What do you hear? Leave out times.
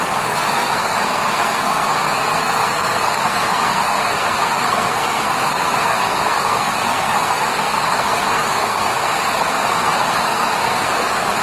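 Steady, even rush of a flowing river.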